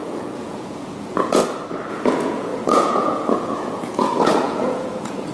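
Pickleball rally: paddles hitting a hollow plastic pickleball in sharp pops, three loud hits roughly one and a half seconds apart with fainter ticks between. Each pop rings briefly.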